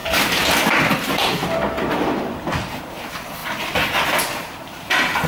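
Kitchen drawer and cupboard being opened and rummaged through: scattered knocks and clatter, with a louder noise starting near the end.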